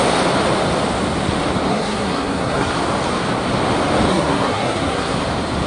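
Sea surf washing onto a sandy shore, with wind buffeting the microphone in a steady low rumble.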